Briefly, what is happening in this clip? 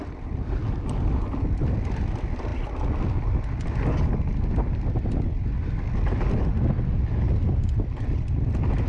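Wind buffeting the microphone of a camera on a moving mountain bike, over tyres rolling on rock and dirt and the bike rattling and knocking over bumps.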